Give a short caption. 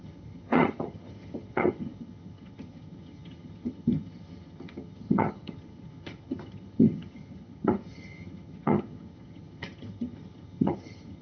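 Wooden rolling pin working flour tortilla dough on a countertop.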